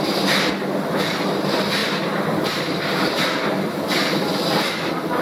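Ship's machinery running steadily: a constant low hum under a loud rushing hiss whose upper range swells and fades every second or so.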